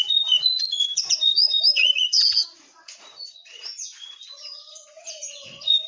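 Jongkangan songbird singing: a loud, rapid run of high chirps and trills for the first two and a half seconds, then quieter calls with a drawn-out lower whistle. A short thump just before the sound cuts off.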